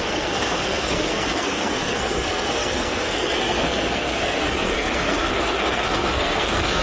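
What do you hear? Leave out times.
Small creek flowing steadily, a continuous rushing of running water.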